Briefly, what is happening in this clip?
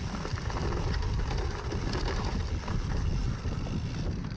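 Wind buffeting the microphone while riding a drop-bar bike, with the tyres rolling over a dirt trail and the bike rattling.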